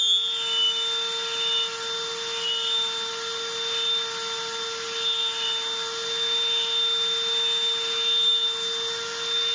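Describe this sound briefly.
Vacuum cleaner running steadily and very noisily, sucking sawdust up through a ribbed swimming-pool hose into a homemade bucket cyclone separator. The ribbed hose adds a high whistle that wavers in pitch and strength.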